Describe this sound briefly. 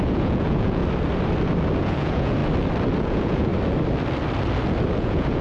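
Loud, steady rush of freefall wind over a skydiving camera's microphone.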